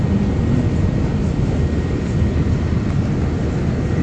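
New Flyer Xcelsior XDE60 diesel-electric hybrid articulated bus running, heard from inside the passenger cabin as a steady low rumble.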